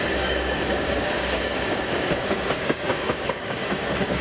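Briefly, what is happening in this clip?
Freight train of tank cars rolling steadily past close by: a continuous rush of steel wheels on rail.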